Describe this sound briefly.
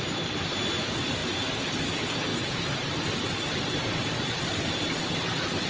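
Steady rushing noise of flowing river water, even and unbroken, with a faint high steady tone above it.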